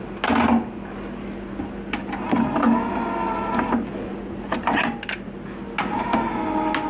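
Technics RS-TR474 cassette deck being worked by hand: the stop key clicks, Deck 1's cassette door opens, the cassette is taken out and the door is pushed shut. It is a run of plastic clicks and clacks, with two short humming stretches in between.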